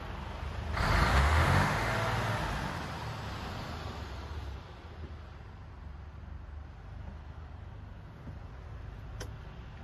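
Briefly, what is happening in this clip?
Mercedes Actros 1845's V6 diesel engine idling with a steady low hum.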